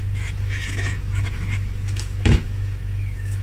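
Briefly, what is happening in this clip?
Fine-tip liquid glue bottle being squeezed, its nozzle scratching faintly along a strip of cardstock in a run of soft ticks.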